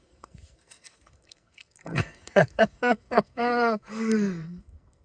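A man's wordless vocal exclamation: a quick run of short notes, each falling in pitch, then a drawn-out 'ooh' that falls at the end. Faint handling clicks come before it.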